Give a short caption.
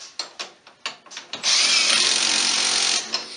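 Cordless power driver running bolts in on an ATV's rear hub knuckle: three steady runs.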